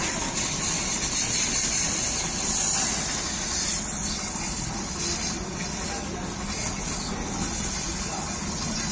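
Steady high hiss of a water jet spraying onto a pickup truck as it is washed.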